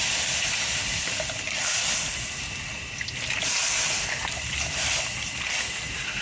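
Shallow hot liquid hissing and sizzling in a wok as a whole raw octopus is dipped in legs first, with louder swells of sizzle and slosh about one and a half and three and a half seconds in.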